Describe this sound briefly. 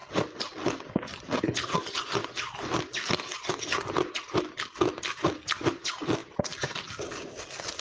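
Close-miked mouth biting and chewing blended white ice: a dense, unbroken run of rapid crunches.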